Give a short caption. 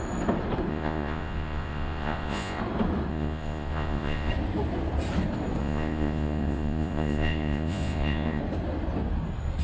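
Alishan Forest Railway train running on the line.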